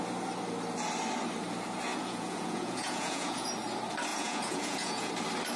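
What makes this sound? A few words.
truck engine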